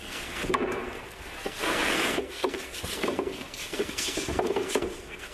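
Wooden shelf panels knocking and scraping against each other and the vehicle as they are pushed into the back of an SUV, with many short knocks and a longer scrape about one and a half seconds in.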